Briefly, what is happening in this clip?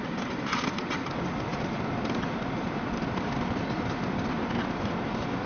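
Steady low rumble inside a car.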